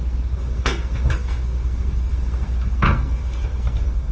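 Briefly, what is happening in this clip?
A few sharp plastic clicks and clacks as battery wires are fitted and screwed into a solar charge controller's terminals.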